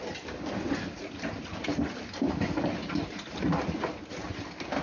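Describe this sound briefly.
A group of pigs eating at a low feeder, with grunts and noisy chewing and slurping of wet feed made of ration, soy hulls and whey.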